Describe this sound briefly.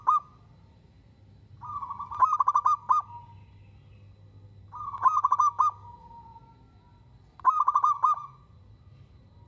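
Zebra dove (perkutut) singing.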